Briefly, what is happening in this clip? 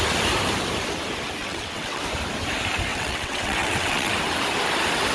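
Sea waves surging and breaking, swelling louder and fading several times, with wind buffeting the microphone.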